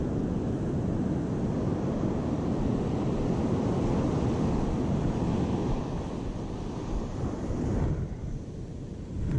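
Ocean surf breaking and washing up a sandy beach, a steady rushing wash of waves that eases somewhat about seven and a half seconds in.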